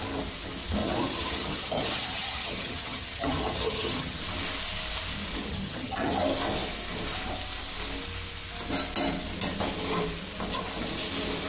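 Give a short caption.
Flat metal spatula stirring and scraping sabudana (soaked tapioca pearls) in a metal kadhai over a gas flame, with a steady light sizzle of frying. The spatula knocks sharply against the pan now and then.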